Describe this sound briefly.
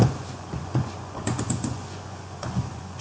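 Computer keyboard typing: scattered soft key taps.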